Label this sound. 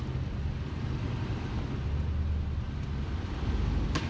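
vehicle engine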